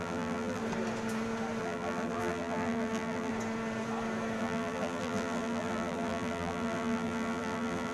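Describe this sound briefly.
Commercial countertop blender: a couple of knocks as the jar is seated on the base.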